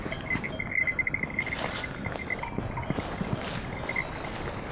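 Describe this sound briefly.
Rustling and scattered soft knocks and clicks as a heavy shaggy sheepskin coat and blankets are handled and put on, with footsteps on grass. A faint high tone comes and goes in the background.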